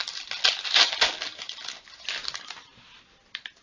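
The wrapper of a 2020 Panini Prizm football card pack crinkling and tearing as it is pulled open by hand. It is loudest in the first second or so and dies away by about three seconds in, followed by a couple of small clicks.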